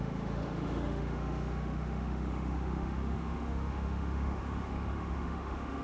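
Small motorbike engine running steadily at road speed, heard from the rider's seat as a continuous low rumble.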